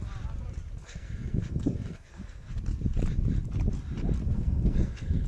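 Footsteps on dry, dusty dirt as people walk, with irregular knocks under a heavy low rumble. A short, wavering high-pitched call sounds at the very start.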